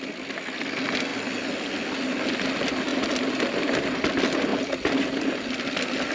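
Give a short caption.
Mountain bike riding fast down a dirt singletrack: knobby tyres rolling over hard-packed dirt with a steady hum, and the bike rattling.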